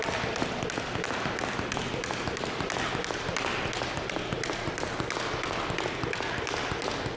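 Jump rope slapping a hardwood gym floor in a fast, even rhythm of about three sharp clicks a second, mixed with the skipper's landings and a soccer ball being kept up off his foot.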